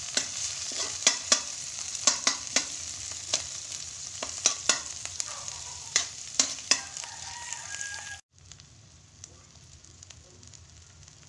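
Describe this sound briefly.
Sliced onions and tomatoes sizzling in hot oil in a metal wok, with a spatula clicking and scraping against the pan as they are stirred.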